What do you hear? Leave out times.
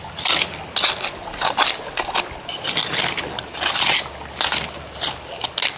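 Fallkniven F1 survival knife blade digging and scraping into gravelly soil.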